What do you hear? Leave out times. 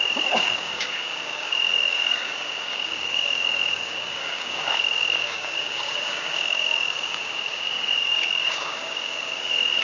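Crickets chirping: a faint, steady, high pulsing trill, with a few scattered sharp clicks.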